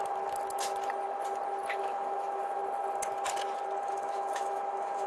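Light, irregular clicks and taps of metal parts being handled as the loosened timing belt tensioner and its bolts are worked off the engine by hand, over a steady background hum.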